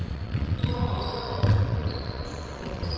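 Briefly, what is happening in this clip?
Basketball bouncing on a hardwood court in a large echoing gym, with frequent short high sneaker squeaks and players' shouts.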